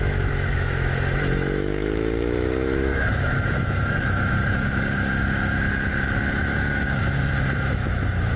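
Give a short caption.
BMW R1200R LC's liquid-cooled boxer twin engine under way.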